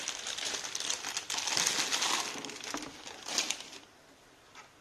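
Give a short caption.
Cardboard box and plastic wrapping rustling and crinkling irregularly as packed parts are handled and pulled out, with a few sharp knocks.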